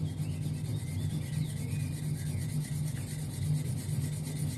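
Wet hand abrading of stone under water: an object rubbed rapidly back and forth against a flat abrasive block, making a steady, fast scraping.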